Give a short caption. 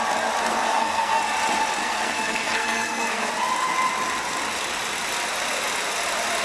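Crowd in a sports hall applauding and cheering steadily, with a long held tone above it that shifts pitch a few times.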